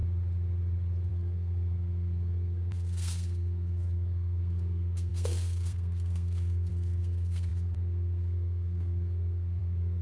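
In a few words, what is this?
hum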